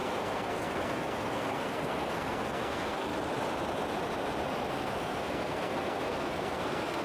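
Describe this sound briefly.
Fast mountain river running high over rapids close by: a steady, loud rush of whitewater.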